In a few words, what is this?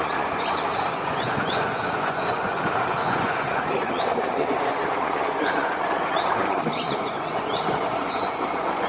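vehicle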